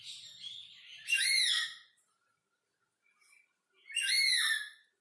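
Lories calling: two loud, harsh screeches that rise then fall in pitch, about three seconds apart, after some softer chattering.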